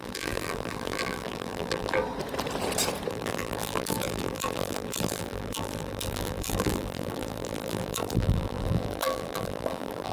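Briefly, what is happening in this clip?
Camp cooking sounds. First a steady pouring of liquid into a plastic measuring cup.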